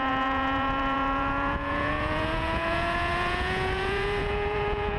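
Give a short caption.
Honda CBR600RR's inline-four engine running hard at high revs on track, its pitch climbing and falling through the corners, with several sudden steps at gear changes. A steady rushing noise lies under the engine.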